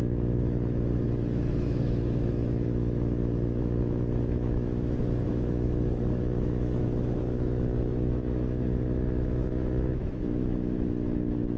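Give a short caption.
Motorcycle engine running steadily under way, its note shifting slowly in pitch, with a few brief breaks in the note that sound like gear changes.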